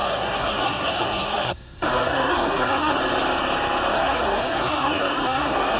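Mobile Dimension sawmill running and sawing through a log: a steady engine and blade noise, heavy with the hiss of an old VHS recording. It drops out for a moment about one and a half seconds in.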